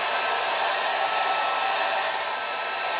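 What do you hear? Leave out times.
Paint being sprayed onto a motorcycle side panel: a steady hissing rush of air and paint mist that runs without pause, swelling slightly now and then.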